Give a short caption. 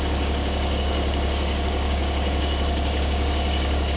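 Kubota U17-3 mini excavator's three-cylinder diesel engine idling steadily, run after a hydraulic oil change to warm the fresh oil and bleed air from the hydraulic system.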